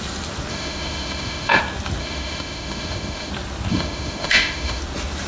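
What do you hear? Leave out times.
Corn tortillas frying faintly in hot oil in a nonstick pan.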